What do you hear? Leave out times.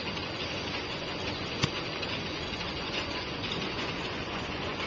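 Automatic vacuum lug-lid capping machine and its jar conveyor running, a continuous even mechanical clatter broken by a few sharp clicks.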